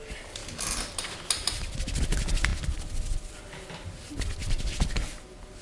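Hands massaging a man's thigh and knee: rubbing and pressing on skin and shorts, with a rapid run of small clicks and scuffs. It is loudest about two seconds in and again near five seconds.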